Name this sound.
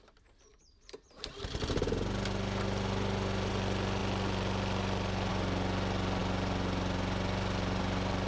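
lawnmower engine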